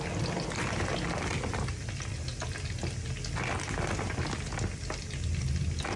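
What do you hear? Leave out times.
Floured whitebait frying in shallow oil in a pan: a steady sizzle full of small crackles, with a few louder crackles as more fish are laid into the hot oil.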